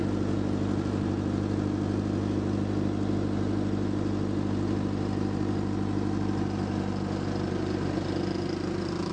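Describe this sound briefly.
Truck engine running steadily as it drives, heard from on board, its pitch shifting a few times as the truck changes speed.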